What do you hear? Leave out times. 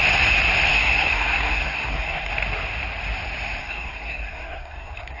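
Wind rushing over the camera's microphone during a descent under an open parachute, gusting and buffeting unevenly.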